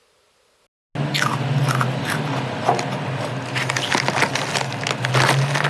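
Potato chips being bitten and chewed in crisp crunches, with rustling of the chip bag as a hand reaches into it. It starts about a second in, after near silence.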